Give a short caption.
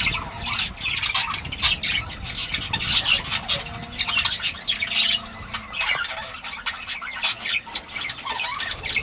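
Budgerigars chattering and squawking without pause, many short high calls overlapping.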